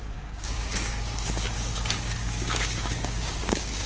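Footsteps of a donkey and a person walking over dry crop stubble: irregular crunching steps and hoof clicks that begin about half a second in.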